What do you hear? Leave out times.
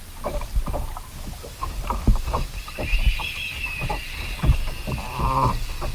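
Sea water slapping and splashing against a pedal fishing kayak's hull, with irregular knocks and bumps against the hull.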